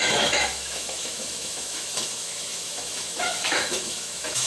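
Green papaya wedges going into a metal pot of sautéed chicken, clattering against the pot and each other: a loud burst of clatter right at the start and a smaller one about three and a half seconds in, over faint sizzling.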